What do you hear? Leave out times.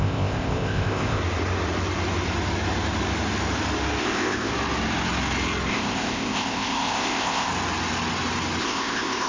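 Heavy diesel trucks running past on a highway, with engine noise and tyre noise, and truck horns sounding at times.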